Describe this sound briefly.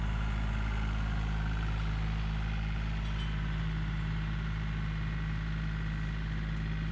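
Yanmar compact diesel tractor engine running steadily at a constant speed.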